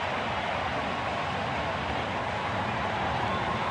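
Baseball stadium crowd noise, steady and even, right after a home-team double.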